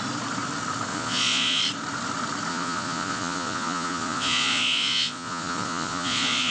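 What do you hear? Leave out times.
Motor-driven grinding wheel running steadily while a steel scissor blade is pressed against it in short strokes.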